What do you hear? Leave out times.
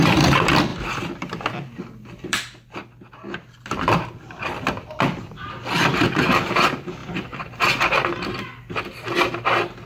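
Irregular scraping, clicking and rattling of a hand tool and hands working at a plastic armour belt, prying loose a canvas strap held on by stubborn glue. A steady low hum runs underneath.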